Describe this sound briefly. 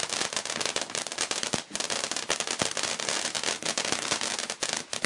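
Consumer ground fountain firework crackling in a dense, rapid, loud stream of tiny pops.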